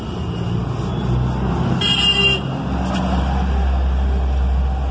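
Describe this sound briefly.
Road traffic noise.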